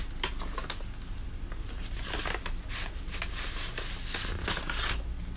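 Paper envelope being opened by hand and a greeting card slid out: a run of crackles and rustles, the loudest a single sharp crack about four and a half seconds in.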